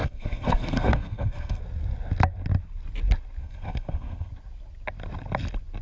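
A run of uneven knocks and thumps against a small fishing boat's hull, with water sloshing and splashing as a largemouth bass is held in the water and released.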